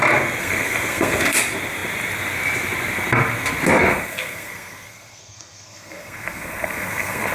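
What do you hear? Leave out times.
Quail masala simmering in an aluminium pot, with a few sharp metal clinks and knocks of a utensil against the pot.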